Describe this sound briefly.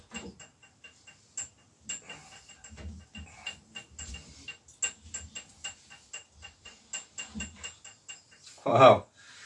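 Small metal-on-metal clicks and ticks of a spanner working a crank extractor at a bicycle bottom bracket to pull a crank arm off its axle, with three louder knocks spread through.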